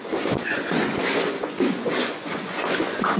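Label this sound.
footsteps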